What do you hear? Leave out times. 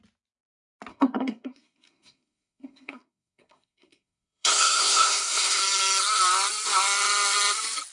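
Handheld power saw cutting a circular hole through a plywood panel, freehand along a traced line.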